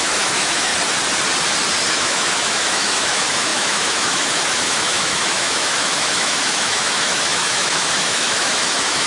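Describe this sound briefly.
Waterfall and mountain stream rushing over rocks.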